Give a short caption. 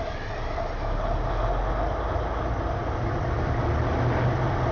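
MTU diesel engine of an Alsthom ALS-class locomotive just after starting.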